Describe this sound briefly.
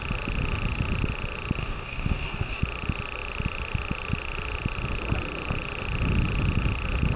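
Wind buffeting a handheld camera's microphone in the open.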